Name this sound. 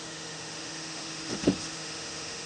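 hot air gun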